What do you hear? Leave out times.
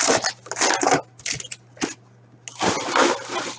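A cardboard card box being opened and foil trading-card packs torn open and handled: irregular bursts of crinkling and tearing with short pauses between them.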